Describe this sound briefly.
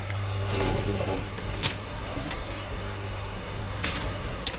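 A steady engine hum, with scattered knocks and clanks of scrap being shifted in a pickup truck bed.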